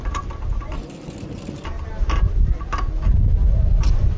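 A spark plug spanner tightening a spark plug into the twin-spark cylinder head of a Bajaj Discover motorcycle engine: scattered light metal clicks and ticks as the tool is turned.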